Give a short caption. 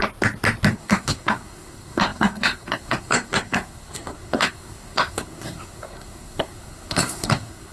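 Large silicone pop-it fidget toy being handled.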